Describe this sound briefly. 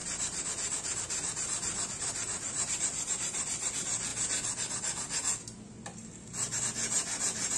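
Steel tanto blade's tip being ground back and forth on a wet whetstone, shaping the yokote and kissaki: a steady rasping scrape of steel on stone.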